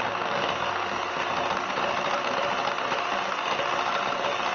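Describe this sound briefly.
Electric hand mixer running steadily, its twin wire beaters whisking a thin egg-and-jam batter in a glass bowl.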